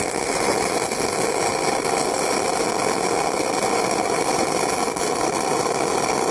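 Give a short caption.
Flux-core arc welding: the steady crackle of the arc from an Easy-Flux 125 flux-core welder running .030 wire as one continuous bead fuses a stainless steel V-band flange to mild steel exhaust pipe.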